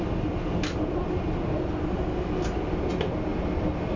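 Metro train running on the track, heard from inside the driver's cab: a steady low rumble with a constant hum and a few brief clicks.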